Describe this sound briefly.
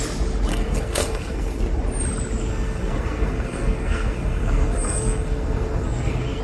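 Birds calling in leafy parkland.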